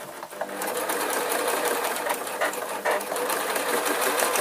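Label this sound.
sewing machine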